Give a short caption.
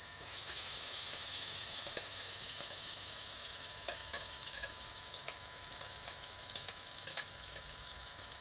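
Ground veld grape (pirandai) paste going into hot tempering oil in a kadai.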